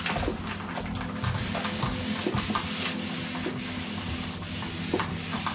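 Clothes iron sliding over a sheet of paper laid on a cardboard backing card: a soft, even papery rubbing with small ticks and clicks, as the frayed edge of the card is pressed flat.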